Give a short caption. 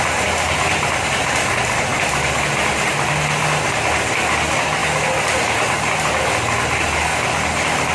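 Road bike's rear tyre spinning on an indoor trainer as it is pedalled: a steady whirring hiss with a low hum that comes and goes.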